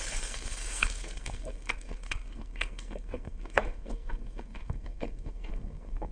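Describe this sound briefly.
Beef sizzling on a small grill pan over a mini brazier.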